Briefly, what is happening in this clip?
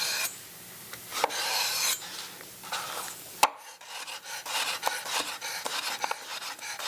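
Chef's knife slicing a zucchini into long strips and chopping it on a wooden cutting board: a continuous run of scraping, rasping cuts, broken by occasional sharp knocks of the blade on the board.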